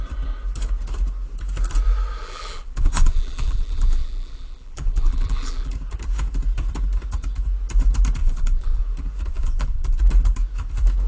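Typing on a computer keyboard: a rapid run of key clicks as a sentence is typed, with brief pauses.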